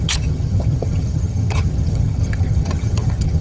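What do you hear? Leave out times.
A cleaver cutting chunks off a peeled sweet potato held in the hand, the pieces dropping into a pan of water: sharp clicks and knocks at irregular intervals over a low steady rumble.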